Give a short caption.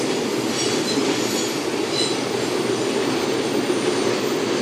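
Freight train of container wagons rolling past, a steady noise of wheels on rail.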